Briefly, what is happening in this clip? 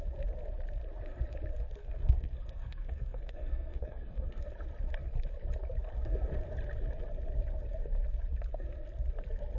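Underwater sound heard through a submerged action camera's housing: a steady, muffled low rumble of moving water with gurgling and a fine crackle throughout.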